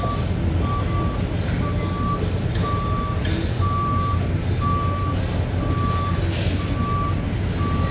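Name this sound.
backup alarm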